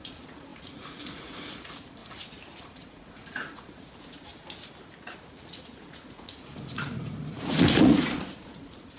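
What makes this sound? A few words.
puppy paws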